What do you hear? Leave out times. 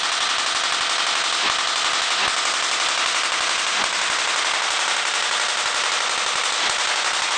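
Rotary spark gap Tesla coil of about 100 W running, its spark gap firing in a loud, dense, rapid crackling buzz without let-up.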